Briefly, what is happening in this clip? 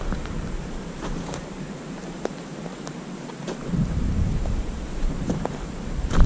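Footsteps crunching over loose rocks and gravelly soil, irregular.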